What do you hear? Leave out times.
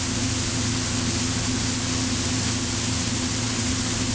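Pontoon boat's engine running steadily at full throttle, its even drone mixed with a constant rush of wind and water.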